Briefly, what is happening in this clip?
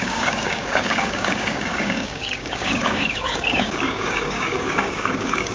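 Farmyard livestock sounds from cattle and calves gathered around a cow being hand-milked, with short animal calls and small knocks scattered throughout.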